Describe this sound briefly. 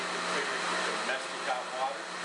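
Steady fan-like rushing with a constant low hum from running boiler-room equipment, with a man's voice talking over it.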